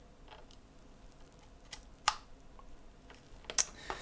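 A few sharp plastic clicks and taps as a SATA-to-USB adapter is pushed onto a 2.5-inch hard drive's SATA connector and its cable is handled. The loudest click comes a little over two seconds in, another just before the end.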